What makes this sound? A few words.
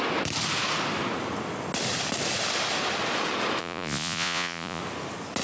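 firework cake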